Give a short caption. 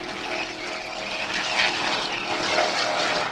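Offshore racing powerboats' engines running at speed as the boats pass, a steady drone mixed with rushing water and spray.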